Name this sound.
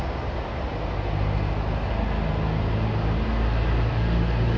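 engine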